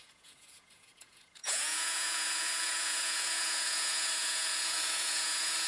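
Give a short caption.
A few light handling knocks and clicks.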